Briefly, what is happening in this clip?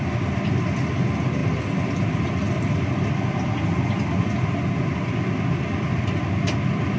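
Steady rushing of a gas stove burner heating an empty wok.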